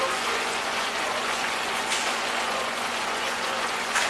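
Cabbage frying in a pan: a steady sizzling hiss with a few faint pops.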